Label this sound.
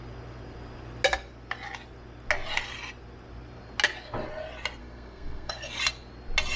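cups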